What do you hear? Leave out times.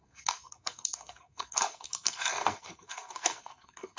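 Clear plastic blister packaging crinkling and crackling as a neckband earphone is worked out of it: irregular runs of sharp crackles and clicks.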